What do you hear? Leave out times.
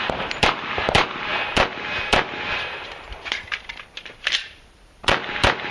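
Pistol shots from a .45 ACP handgun fired in a practical-shooting course of fire.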